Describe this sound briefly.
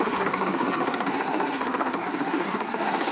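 Tractor diesel engine running steadily, a dense rough clatter.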